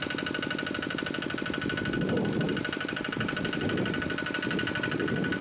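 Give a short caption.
Single-cylinder diesel engine of a two-wheel walking tractor chugging under load as it hauls its trailer through deep mud.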